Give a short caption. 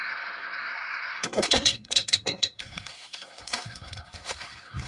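Radio-telemetry receiver giving a steady hiss of static with no beacon beeps.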